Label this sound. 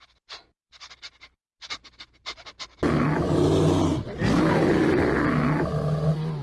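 bear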